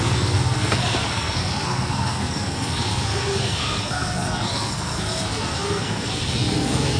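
Outdoor ambience: a steady hiss and low rumble, with a faint high call that repeats about once a second.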